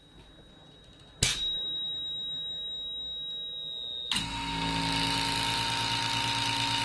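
A click about a second in, then the steady high-pitched tone of a piezo buzzer. About four seconds in, an electric vacuum pump starts running with a steady motor hum and hiss, much louder than the buzzer.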